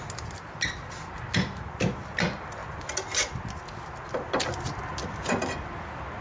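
2002 Mitsubishi Lancer's rear brake drum knocking and scraping against the hub and brake shoes as it is handled and pulled off during shoe adjustment: about seven sharp knocks at irregular intervals.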